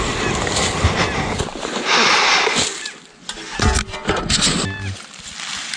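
Garden shovel digging into dry grass, mulch and soil: the blade scrapes and crunches as it is pushed in, a louder rush of earth and straw as a clod is levered up about two seconds in, and a couple of sharp knocks about three and a half seconds in.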